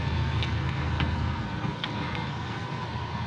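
Twin inboard diesel engines of a Leopard 45 catamaran idling as they are shut down after anchoring; the engine note drops about halfway through as one engine stops, leaving the other idling more quietly. A few light clicks sound over it.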